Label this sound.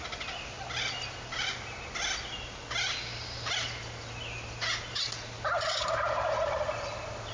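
turkey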